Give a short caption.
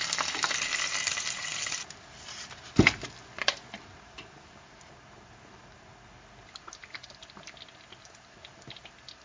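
A spatula stirring thick curry in a metal saucepan.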